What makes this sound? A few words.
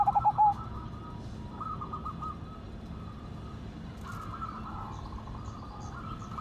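dove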